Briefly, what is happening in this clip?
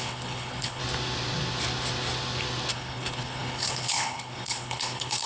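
Metal scraper prying a 3D-printed PLA pistol frame off a Creality Ultra Base glass print bed that has cooled to room temperature to release the part. A few light clicks come first.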